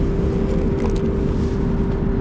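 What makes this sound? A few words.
ship engine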